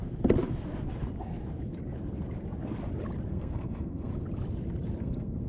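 Steady wind rush on the microphone over the sound of a kayak on the water. A single sharp knock comes about half a second in.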